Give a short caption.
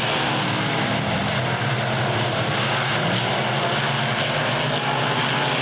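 Several dirt-track race cars running laps together, a continuous loud blend of engines with pitch wavering up and down.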